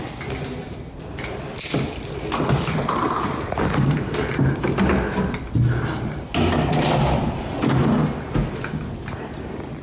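Scattered light clicks, knocks and rustling of handling and movement, with one sharp knock about one and a half seconds in.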